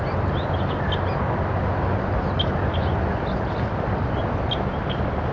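Steady rush of river water, with short, faint bird chirps scattered over it.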